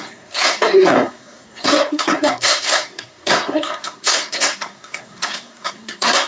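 An irregular string of sharp clicks and knocks, many in a few seconds, a couple of them louder, about a second in and near the end, over a faint steady hum.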